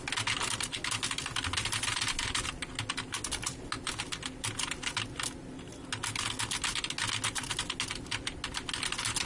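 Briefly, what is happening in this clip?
Fast, continuous typing on a computer keyboard: a steady stream of key clicks.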